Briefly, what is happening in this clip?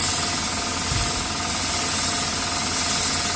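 Steady hiss of air from a cheap 0.3 mm pistol-grip trigger airbrush spraying paint.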